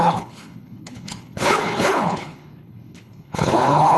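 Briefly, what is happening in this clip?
Handheld power tool with a socket spinning out cylinder-head bolts.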